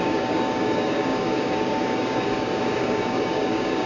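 Mini laser machine running steadily as it starts a job on an iPhone's back glass: an even whirring hum with a steady high whine.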